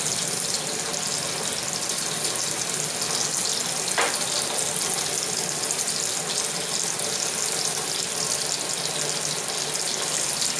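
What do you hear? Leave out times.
Water running from a kitchen tap into a stainless steel sink, a steady splashing hiss.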